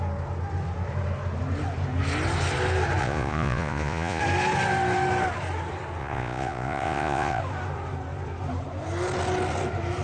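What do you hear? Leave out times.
Drift cars' engines revving hard, rising and falling in pitch as they slide sideways through the corners, with tyres squealing.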